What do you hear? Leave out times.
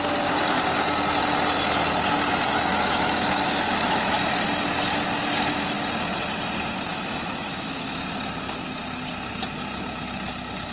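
Farmtrac 6060 tractor's diesel engine running.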